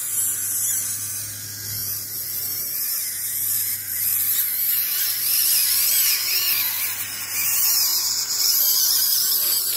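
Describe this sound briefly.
Small electric drive motor and gearbox of a 3D-printed 1/16-scale RC tractor whining as it crawls through long grass. The whine wavers up and down in pitch, over a steady low hum.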